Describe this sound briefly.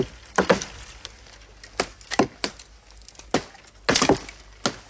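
Axe chopping into wood.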